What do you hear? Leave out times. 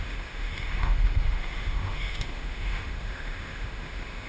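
Water washing along the hull of a small El Toro sailing dinghy under sail, a steady rushing with low swells now and then.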